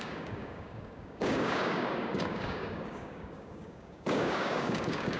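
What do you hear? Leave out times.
Lesli Hot Rod firework firing shots into the air.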